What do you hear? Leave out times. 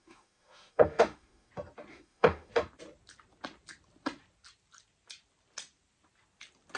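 Close-up chewing of a mouthful of rice, dal and saag greens eaten by hand, with irregular wet mouth clicks and smacks.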